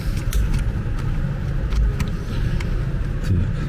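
Hard plastic and metal parts of a Makita DDF485 cordless drill clicking and knocking as its gearbox and chuck assembly is handled and fitted onto the body: one sharp click about half a second in, then a few faint taps.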